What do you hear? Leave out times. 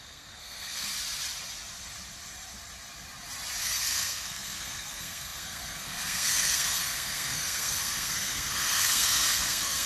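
LMS Black 5 two-cylinder 4-6-0 steam locomotive working uphill towards the listener, its steam hissing in rhythmic bursts that come quicker and louder as it approaches.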